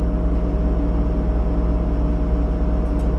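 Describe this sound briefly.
GV-E400 series diesel-electric railcar standing still, its diesel engine and generator idling with a steady hum of several held tones.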